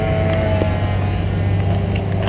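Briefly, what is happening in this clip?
Electric RC flying wing's brushless motor and 9x4 propeller buzzing in flight, its pitch sliding up and down several times.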